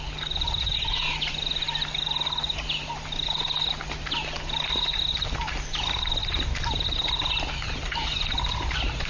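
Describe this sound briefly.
African wild dog pups lapping water together: a running patter of quick, irregular wet clicks.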